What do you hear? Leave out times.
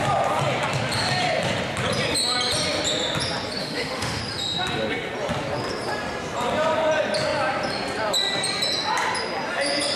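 Basketball game in a gymnasium: the ball dribbling on the hardwood floor, short high-pitched sneaker squeaks, and indistinct shouting from players and spectators, all echoing in the large hall.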